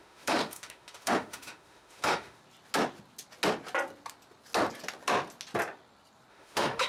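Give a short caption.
Large hand-forged leaf-spring knife chopping into a 2x4 board.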